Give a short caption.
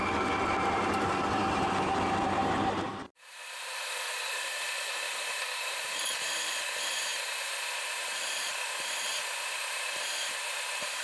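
Twist drill in a milling machine boring into a steel plate: a steady cutting hiss with faint, regularly repeated chirps.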